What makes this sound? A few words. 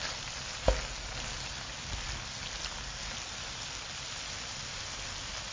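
frying pan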